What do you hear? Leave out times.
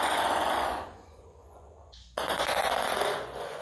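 A kitten playing on a laminate floor, making bursts of scrabbling and clattering.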